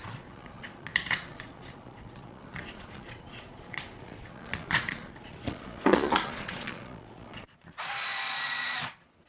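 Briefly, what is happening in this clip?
Small clicks and knocks of parts and tools being handled while shocks and links are screwed onto an RC crawler's plastic chassis.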